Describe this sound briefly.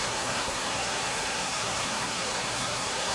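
Steady even rushing noise of a working kitchen.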